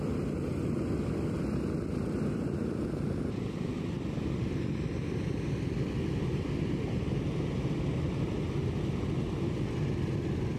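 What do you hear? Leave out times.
Propeller aircraft engines running steadily.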